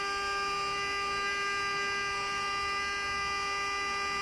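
BioFire FilmArray Torch module bead-beating the sample pouch during nucleic-acid extraction: a steady, noisy machine whine held on one pitch with overtones.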